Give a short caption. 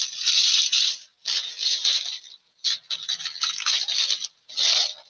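Small clear plastic bags of diamond-painting drills crinkling and rustling as they are handled, in a string of irregular bursts.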